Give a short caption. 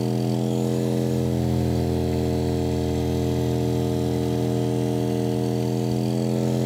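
Percussive massage gun running against the muscles of the upper back.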